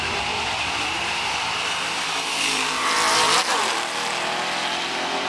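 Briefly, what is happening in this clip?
Two drag cars, a Chevy Chevelle and a supercharged fifth-generation Camaro SS with its V8, rumbling at the starting line.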